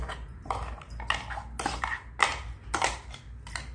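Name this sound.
spoon and jar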